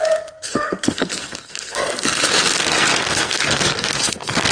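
Clear plastic bag crinkling and rustling as grass clippings are tipped into it from a lawn mower's plastic grass box, getting louder about two seconds in.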